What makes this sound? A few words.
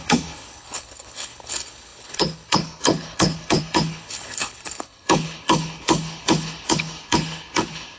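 hammer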